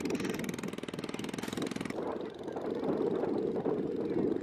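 Tractor diesel engine running steadily at a low, even rhythm. The sound becomes rougher and less even about two seconds in.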